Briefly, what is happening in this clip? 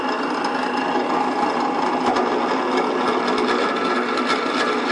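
Foremost model 020 drill press running and boring into a wooden board, the spindle making a steady chattering, grinding noise as the quill is fed under power. The owner takes this for a fault in the spindle.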